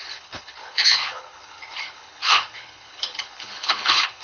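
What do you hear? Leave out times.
Steel scribe scratching short lines on a metal block and a combination square's center head being set and tapped against its edges: about fifteen separate short scrapes and clicks with pauses between them.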